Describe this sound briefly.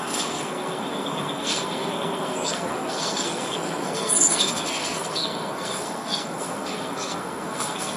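Birds chirping and calling, with short rattling runs of clicks, over a steady outdoor background noise.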